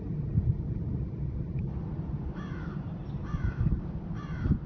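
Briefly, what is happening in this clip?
A steady low rumble with a hum runs throughout.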